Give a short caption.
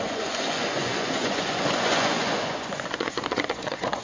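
Sea surf in a storm.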